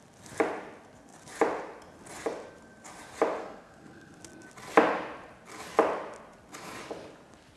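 Kitchen knife slicing an onion on a plastic cutting board: about seven sharp chops, roughly one a second, each blade stroke ending in a knock on the board.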